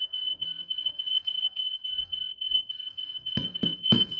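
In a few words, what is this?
smoke alarm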